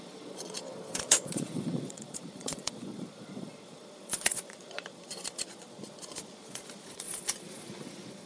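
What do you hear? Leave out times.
Scattered light metallic clinks and knocks of hand tools and pine boards being handled on a concrete floor: an aluminium square and a tape measure set down and picked up, boards shifted.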